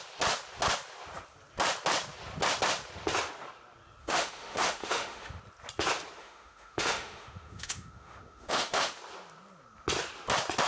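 Pistol shots fired in quick pairs and short strings of three or four, with gaps of up to about a second and a half as the shooter moves between shooting positions.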